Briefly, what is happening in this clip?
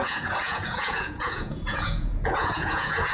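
Wire whisk beating a thick chocolate cream mixture in a metal pan, the wires scraping and squeaking against the pan in rapid strokes with brief pauses.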